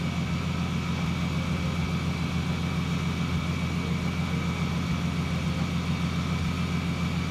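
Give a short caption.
Supercharged VQ37VHR 3.7-litre V6 of an Infiniti Q50 idling steadily, heard from underneath the car, with the engine kept running so the transmission fluid can be filled hot.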